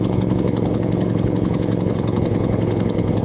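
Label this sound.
generator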